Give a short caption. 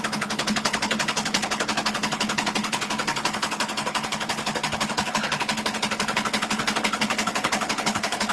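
Homemade 12-volt four-piston solenoid engine with rare-earth magnet pistons running at idle: a rapid, even clatter of pistons, tappets and switching contacts, with a steady hum underneath from its small motor-generator.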